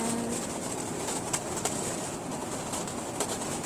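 Strong coastal gale buffeting a one-touch tent: a steady rush of wind with the fabric flapping in frequent sharp snaps, and a brief low whine near the start.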